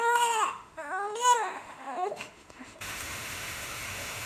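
Infant crying out twice in short, high, rising-and-falling wails, with a few fainter fussing sounds after. About three seconds in, a steady hiss of running bathwater takes over.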